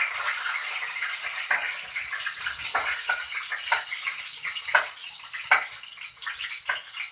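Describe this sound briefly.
A spatula scraping and clinking against a pan on a gas stove, many short strokes, over a steady watery hiss of the liquid cooking in the pan.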